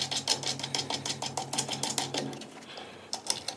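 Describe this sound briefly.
Stainless steel nuts being run by hand onto M6 stainless threaded screws: quick, light metallic clicking and rattling in three spells.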